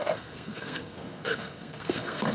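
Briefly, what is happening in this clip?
A van's rear door being opened and things handled in the back: scattered clicks and knocks.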